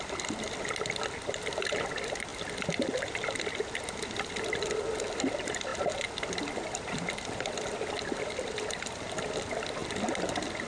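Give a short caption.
Underwater sound picked up by a camera on a coral reef: a steady gurgling, trickling water noise with scattered sharp clicks and crackles throughout.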